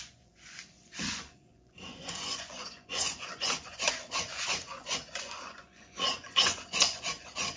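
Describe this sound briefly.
Freshly sharpened drawknife taking shavings off eastern red cedar: a quick run of short scraping strokes.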